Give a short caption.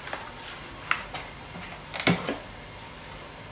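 Kitchenware being set down and shifted on a tiled counter: a plastic food container, a ceramic bowl and a stainless-steel colander, giving scattered knocks and clinks.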